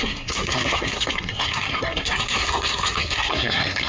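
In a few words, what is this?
fish splashing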